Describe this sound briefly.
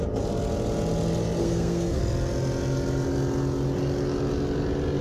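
2022 BMW M3 Competition's twin-turbo straight-six at full throttle, heard from inside the cabin. It pulls hard through the gears, the pitch climbing and falling back at each upshift.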